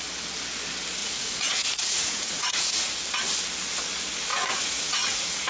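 Pork chops and diced zucchini, squash and onion sizzling steadily on a Blackstone steel flat-top griddle. From about one and a half seconds in, a metal spatula scrapes and turns the vegetables across the steel in a series of short strokes.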